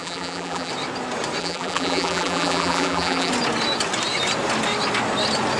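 Renault K-series rally truck's engine running under load, heard from inside the cab, its pitch rising slightly and falling back about midway. Over it the cab and roll cage rattle and knock continuously on the rough dirt track.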